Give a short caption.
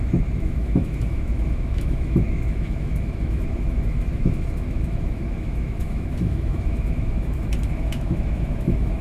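A moving train heard from inside a passenger carriage: a steady low rumble with scattered irregular knocks and thuds from the running gear.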